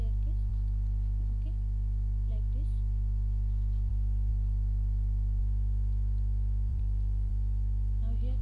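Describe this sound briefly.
Steady electrical mains hum with a stack of low overtones, loud and unchanging throughout.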